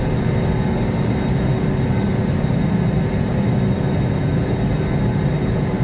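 Airliner jet engines at taxi power heard inside the passenger cabin: a steady low rumble with a faint whine.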